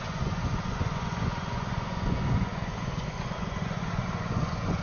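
A motorbike's engine running steadily while the bike is ridden, heard from the rider's seat with rumbling wind on the microphone.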